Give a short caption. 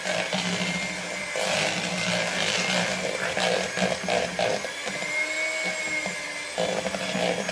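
Electric hand mixer running at a steady speed, its beaters churning a thick chocolate icing mix in a bowl, with a motor whine.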